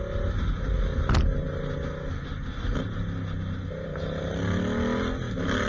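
Yamaha Ténéré 700's parallel-twin engine running under way, holding a steady note at first and then rising in pitch from about four seconds in as the bike accelerates. A single sharp knock about one and a half seconds in is the loudest sound.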